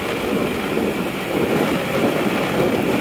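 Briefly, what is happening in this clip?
Steady wind rush over the microphone, with engine and tyre noise from a motorbike moving along a road.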